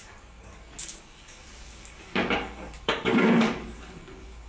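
Handling noise as a bolt with its washer is worked into the hole of a plastic tricycle seat: a few small clicks, then two louder scraping rustles about two and a half and three and a half seconds in.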